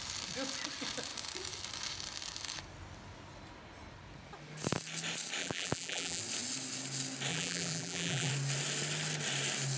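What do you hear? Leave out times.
Electric arc welding on a truck rear axle flange, building up weld metal in the hub: a dense crackling hiss over a low steady hum.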